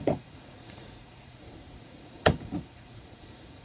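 A small plastic action figure being handled: two soft knocks as it is picked up at the start, then a sharp plastic click about two and a half seconds in, followed by a fainter one.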